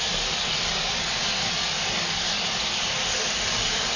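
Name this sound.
steam locomotive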